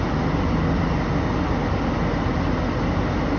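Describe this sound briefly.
Steady low rumbling background noise with no distinct events, typical of outdoor ambience picked up by a phone microphone.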